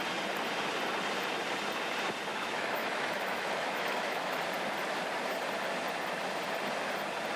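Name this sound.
ambient noise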